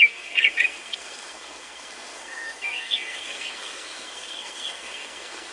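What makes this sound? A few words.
bird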